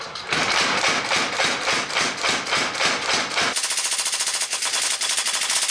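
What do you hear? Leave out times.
Power hammer striking a red-hot 1¼-inch round steel rod in a fast, steady run of blows, drawing it out to forge a wagon brake lever.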